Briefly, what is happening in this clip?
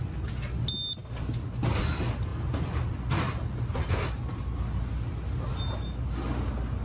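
Warehouse package conveyor running with a steady low hum while boxes are unloaded from a trailer: cardboard boxes knock and thud onto the belt again and again.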